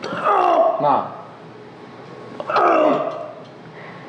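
Two reps on a belt squat machine about two seconds apart, each marked by a drawn-out creaking sound that falls in pitch, the first near the start and the second about three quarters of the way through.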